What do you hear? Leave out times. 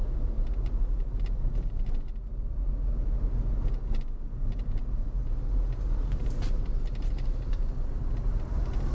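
Road noise of a car driving: a steady low rumble with a few brief clicks.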